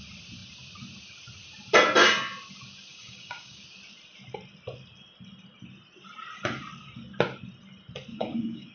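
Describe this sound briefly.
A steel spoon clinking and scraping against a non-stick pan as boiled eggs are set into a boiling curry, with the curry bubbling underneath. The clinks come a few at a time.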